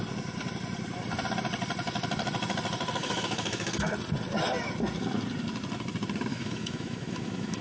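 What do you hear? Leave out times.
Motorcycle engine running steadily at low revs.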